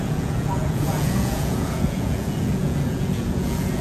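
Indistinct background chatter of voices over a steady low rumble, typical of a busy café or shop.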